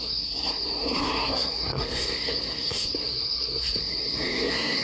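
Crickets trilling in a steady high chorus, with one sharp click about two seconds in.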